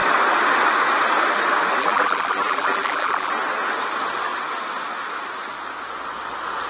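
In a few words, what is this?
running water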